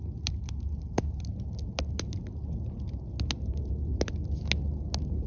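Wood campfire crackling, with irregular sharp snaps and pops, a few each second, over a low steady rumble.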